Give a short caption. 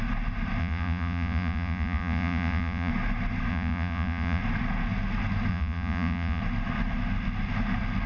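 Flexwing microlight trike's engine and pusher propeller running steadily in flight, a constant drone that holds one pitch throughout.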